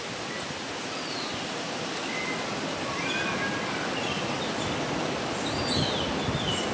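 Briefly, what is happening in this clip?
Outdoor ambience.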